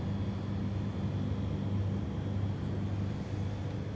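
Steady low mechanical hum that holds unchanged throughout.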